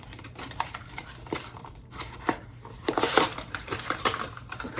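Paper packaging and a small cardboard product box being opened and handled, a run of short crinkling rustles that grows louder about three seconds in.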